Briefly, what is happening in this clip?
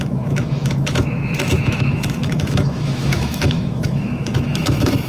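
Small, irregular clicks and scratches of a pointed tool picking at a brittle dalgona honeycomb sugar candy disc, carving along the stamped star shape.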